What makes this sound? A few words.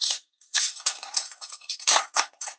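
foil wrapper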